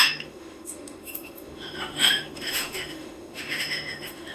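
Metal tensegrity struts clinking lightly against each other, with elastic cords rubbing as they are pulled into the strut ends, in a few short scattered bursts.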